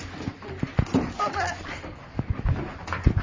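Puppies giving a few short whines about a second in, amid repeated knocks and rustling close to the microphone.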